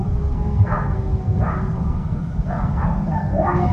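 Neighbouring dogs howling, with several short yips, set off by a siren; faint, with long drawn-out tones that slide slowly in pitch.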